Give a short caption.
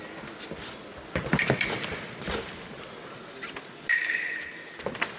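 Foil blades clashing: a few sharp metallic strikes that each ring briefly.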